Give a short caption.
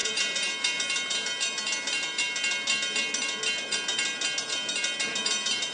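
Grade-crossing warning bells ringing without a break as a train approaches.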